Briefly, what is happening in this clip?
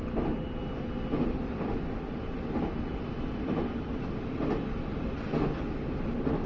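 JR Central 313 series electric train running at steady speed, heard from behind the driver's cab: a continuous rumble of wheels on rail with repeated clacks as the wheels cross rail joints, over a steady hum.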